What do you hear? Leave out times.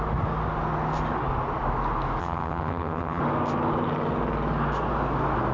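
Steady road traffic noise with wind gusting on the microphone.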